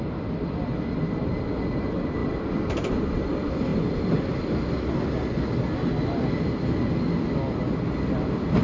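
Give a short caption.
San Francisco cable car running along its track, heard from the outside step: a steady low rumble with a few sharp clicks.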